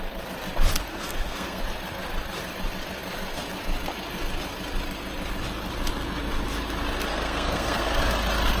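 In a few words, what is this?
footsteps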